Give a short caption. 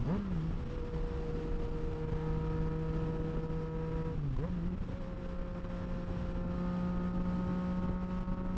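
2018 Yamaha MT-09's three-cylinder engine running under way, with wind noise on the helmet mic.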